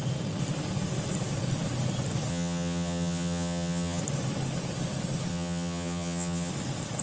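Tempering of mustard seeds, green chillies and curry leaves sizzling in hot oil in a small pan, with a few faint crackles, over a steady low hum.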